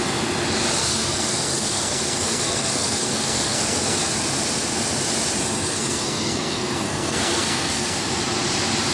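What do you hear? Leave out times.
Claas Lexion combine harvester running under load while harvesting grain: a steady drone of engine and threshing machinery with a few held tones.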